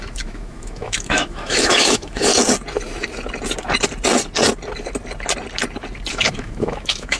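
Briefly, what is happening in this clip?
Close-up eating sounds: slurping wide flat noodles and chewing with wet mouth clicks and smacks, in several louder bursts.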